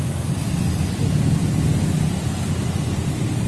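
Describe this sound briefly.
Road traffic of motorcycles and cars at a busy rail level crossing, engines running and moving off.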